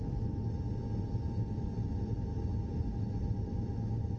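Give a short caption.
Tupolev Tu-154M airliner's rear-mounted turbofan engines heard from inside the cabin, running steadily at low taxi power while the aircraft rolls along the taxiway: a constant low rumble with a steady high whine over it.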